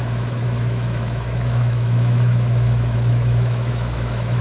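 Outboard motor running steadily at speed, a constant low drone, with the churn of water from the boat's wake beneath it.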